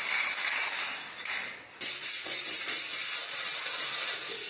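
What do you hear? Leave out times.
Aerosol spray-paint can hissing steadily as sheet-metal panels of a fan heater housing are painted.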